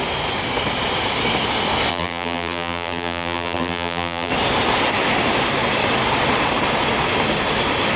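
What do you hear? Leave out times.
Freight train passing close by.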